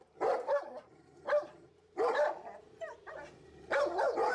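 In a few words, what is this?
dog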